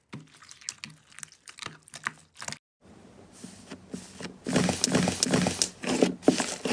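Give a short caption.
Slime worked by hand.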